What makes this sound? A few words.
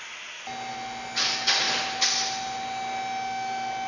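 hiss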